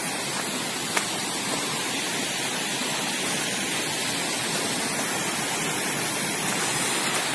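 Mountain waterfall and its stream: falling water giving a steady, even rushing hiss.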